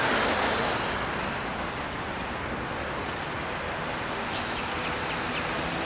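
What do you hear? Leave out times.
Road traffic at a city intersection.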